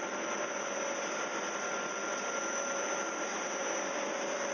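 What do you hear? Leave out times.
Machinery of a fish feed and pet food processing line running continuously: a loud, steady whirring noise with a few constant tones over it.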